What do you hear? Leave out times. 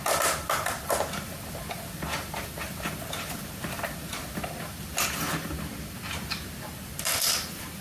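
Small screwdriver driving Torx T10 screws into the plastic housing of a power chair joystick controller: scattered clusters of light clicks, ticks and scrapes with quiet gaps between them.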